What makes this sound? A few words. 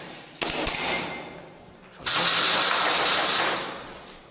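airsoft rifle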